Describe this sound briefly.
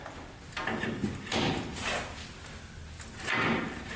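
Metal clanks and scrapes from hands and tools working the hook-shaped retainer off the top of a truck's front coil spring: several sharp knocks.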